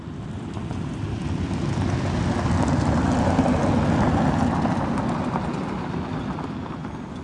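A low-flying flying-wing aircraft passing close overhead: a noisy rush that swells to a peak about halfway through and then fades as it moves away.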